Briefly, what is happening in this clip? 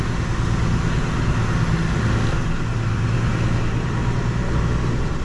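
HGV diesel engine running and road noise, heard from inside the cab while the lorry drives along: a steady low drone.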